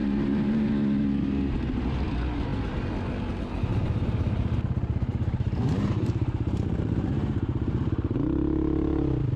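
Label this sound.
dirt bike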